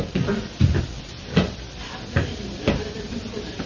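A small football being kicked and bouncing on a hard floor: four or five separate dull thuds, a little under a second apart.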